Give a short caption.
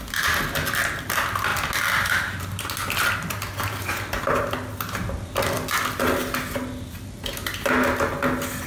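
Foam-board puzzle pieces being handled and pushed into slots: faint, irregular scrapes, rubs and small clicks.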